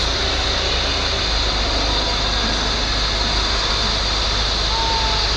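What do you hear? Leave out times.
Steady outdoor background noise: a continuous low rumble and hiss with faint distant voices.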